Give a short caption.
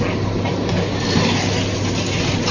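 Hands squishing and kneading a wet raw-mince meatloaf mixture in a bowl: soft, moist squelching, with a few slightly louder squishes.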